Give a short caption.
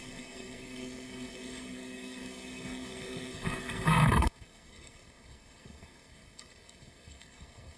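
Small outboard motorboat running steadily as it passes at water level, with water slapping against the microphone a couple of times. The sound swells.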